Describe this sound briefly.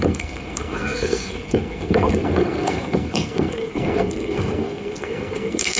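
Wet close-up eating sounds of snow crab: sucking and chewing the meat, with scattered smacks and clicks.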